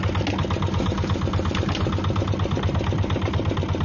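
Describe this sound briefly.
Fishing boat's engine running steadily with a fast, even chug, while the net is hauled aboard.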